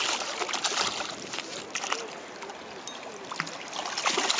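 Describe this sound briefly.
A hooked shad thrashing and splashing at the water's surface as it is reeled in, in two bouts of splashing.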